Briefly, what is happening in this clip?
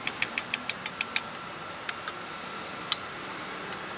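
A metal spoon clinking against small stainless-steel cups.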